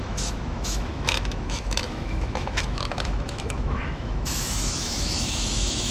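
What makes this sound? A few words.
spray can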